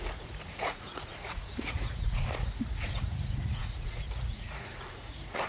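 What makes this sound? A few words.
footsteps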